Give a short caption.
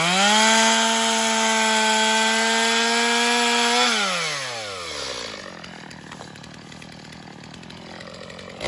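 Gas two-stroke chainsaw revving and cutting through thin logs.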